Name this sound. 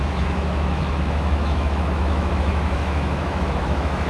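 traffic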